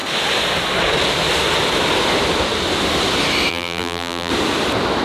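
Steady rush of ocean surf breaking on the shore, with wind on the microphone.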